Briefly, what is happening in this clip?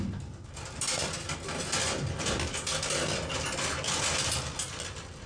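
Wires and plastic wire nuts being handled and pulled along the sheet-metal housing of an open fluorescent light fixture. The sound is irregular scraping, rustling and small clicks and rattles.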